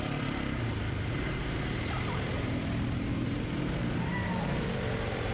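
Quad bike (ATV) engine running steadily at an even pitch while riding through mud.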